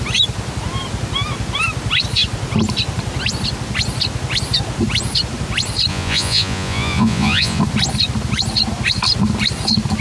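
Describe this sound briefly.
Baby macaque calling with many short, high, rising squeaks. A few louder sharp cries stand out at intervals.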